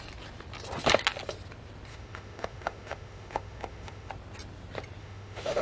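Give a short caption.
Hands handling a cord-bound junk journal.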